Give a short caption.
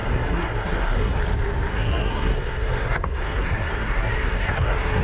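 Wind rushing over a mountain bike rider's camera microphone while riding at speed, with rumble from the ride.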